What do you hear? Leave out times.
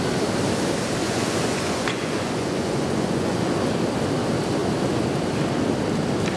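Steady rushing roar of fire from large wall-mounted matchstick pieces burning all at once, with an occasional faint crackle.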